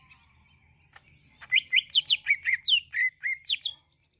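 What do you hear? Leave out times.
Male greater green leafbird (cucak ijo) singing.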